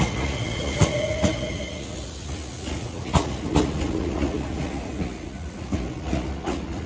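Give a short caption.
Shizuoka Railway A3000-series electric train running on the rails.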